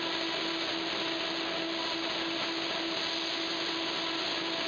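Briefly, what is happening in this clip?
Corrugated board production line (corrugator) running.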